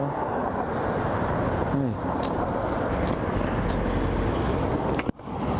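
Road traffic passing on a busy road: a steady, loud rush of car and engine noise. There is a brief break in the noise just after five seconds.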